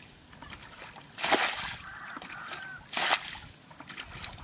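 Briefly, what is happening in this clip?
Water being bailed out of a flooded rice-field ditch with a plastic bucket.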